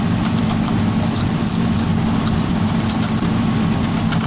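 Syrian hamster chewing a cabbage leaf: faint, quick, irregular crunching clicks over a low steady background hum.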